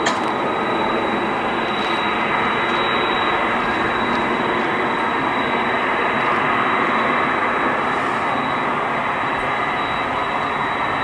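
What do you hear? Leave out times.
Jet engines of a Boeing 777-200ER airliner at climb power, heard from the ground as a steady, deep rumble of engine noise while the jet climbs away after takeoff.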